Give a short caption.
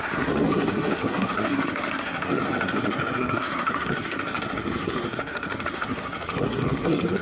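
Kubota ZT155 single-cylinder diesel engine on a walking tractor running steadily under load as it ploughs a flooded rice paddy, with uneven low rumbling throughout.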